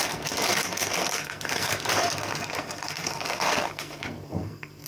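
A crinkly plastic packet being handled and rustled, a dense crackling that dies away about four seconds in.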